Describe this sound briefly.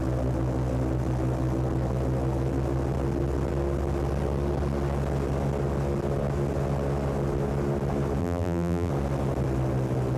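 Airboat engine and its open air propeller running at cruising speed, a loud, steady drone whose pitch shifts slightly as the boat travels.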